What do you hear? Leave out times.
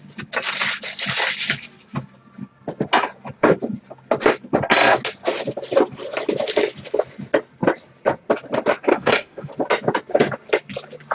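A hobby box of trading cards being unwrapped and opened by hand.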